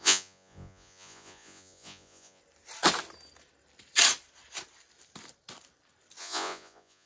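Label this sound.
shovel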